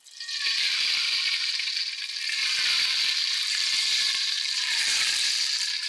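Hot oil in a steel wok sizzling and crackling loudly as food deep-fries, building up about half a second in and cutting off abruptly near the end.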